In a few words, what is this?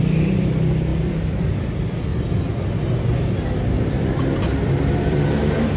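vehicle engine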